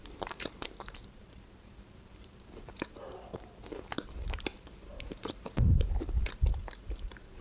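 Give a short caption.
Close-miked biting, crunching and chewing of hard white lumps.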